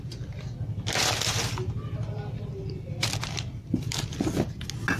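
Plastic snack and noodle packets crinkling as they are handled in a cardboard box, in several short bursts, the sharpest about five seconds in.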